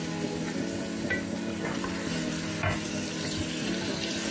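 Beef kofte meatballs sizzling gently as they fry in masala in a pot, stirred slowly with a spoon, over a steady low hum. The spoon knocks sharply against the pot once just under three seconds in, the loudest sound, with a lighter click earlier.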